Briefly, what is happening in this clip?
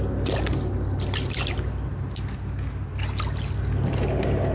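Water dripping and light splashing close by, with scattered small clicks and knocks from handling gear in the kayak.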